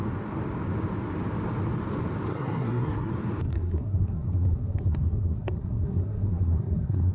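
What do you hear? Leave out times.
Road noise inside a moving car: a steady low rumble of tyres and engine.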